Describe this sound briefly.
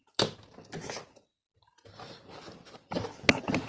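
Cardboard carton being opened by hand: packing tape torn and cardboard flaps scraped and rustled in irregular bursts, with a few sharp clicks.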